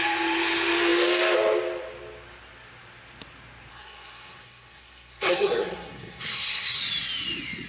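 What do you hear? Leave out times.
Steam whistle of the JNR Class C58 locomotive C58 239 blowing.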